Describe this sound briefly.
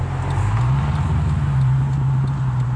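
Mercedes C63 AMG Black Series 6.2-litre V8 with IPE exhaust, heard from inside the cabin while driving.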